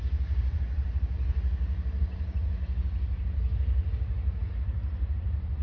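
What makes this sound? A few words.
train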